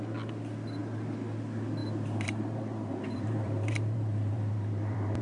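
A few sharp camera shutter clicks over a steady low hum.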